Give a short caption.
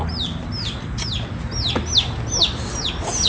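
Free-ranging chickens calling.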